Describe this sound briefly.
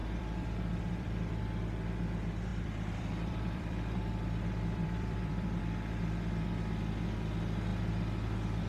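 Tractor engine running steadily as the tractor drives slowly toward the listener, growing gradually louder as it approaches.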